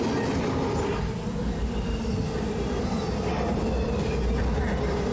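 Norfolk Southern intermodal freight train rolling past close by: the steady rumble and rattle of the cars' wheels on the rails.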